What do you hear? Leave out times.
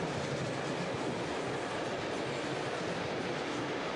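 Electric-hauled intermodal container freight train passing close by, its wagons rolling steadily over the track.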